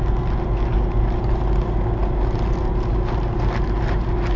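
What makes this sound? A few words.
plastic bag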